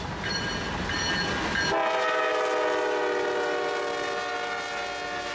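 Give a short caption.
Norfolk Southern freight train's horn blowing two long blasts.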